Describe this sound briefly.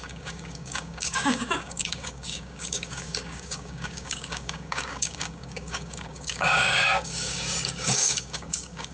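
People chewing mouthfuls of spicy braised monkfish (agujjim), with small clicks of chopsticks on the dish.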